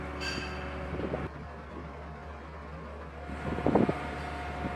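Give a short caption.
Heavy machinery at a crane lift: a steady low drone with a held whining tone and intermittent metallic squeals and clanks.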